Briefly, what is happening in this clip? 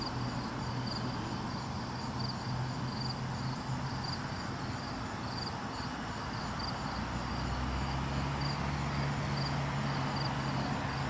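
An insect chirping in a high, even, steady rhythm over a low outdoor rumble.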